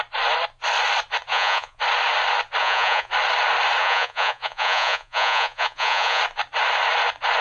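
Tecsun PL-380 portable radio's speaker hissing with medium-wave static as it is stepped up the dial, with no station coming through. The hiss cuts out briefly over and over, in short irregular gaps.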